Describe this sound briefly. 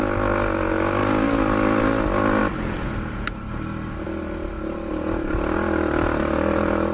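A 2005 Honda 400EX quad's single-cylinder four-stroke engine running under throttle on a trail ride, its pitch and loudness rising and falling as the throttle opens and eases off.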